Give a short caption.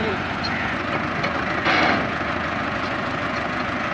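Massey Ferguson 385 tractor's four-cylinder diesel engine idling steadily.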